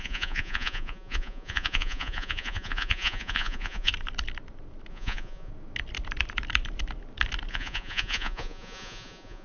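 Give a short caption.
Typing on a custom 60% mechanical keyboard with lubed 65 g Zealio tactile switches, PBT DSA keycaps, an aluminium plate and an acrylic case. Quick runs of key clacks with short pauses between them. The bottoming-out is dampened, and the lubed stabilisers have no rattle.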